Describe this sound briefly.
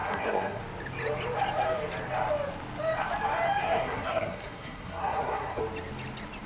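Yellow-sided green-cheeked conure chick making soft, wavering chirping calls in a string of short bouts, over a faint steady low hum.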